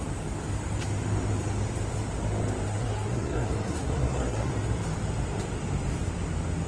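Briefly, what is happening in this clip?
Steady low rumble of city traffic, with a faint engine hum wavering in and out.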